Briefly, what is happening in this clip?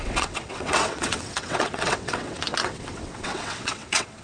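Tools and hard plastic tool packaging being handled and set down, making a run of irregular clicks, taps and clatter.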